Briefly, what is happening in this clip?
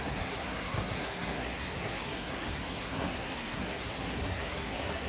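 Shallow stream running over rocks, a steady wash of water.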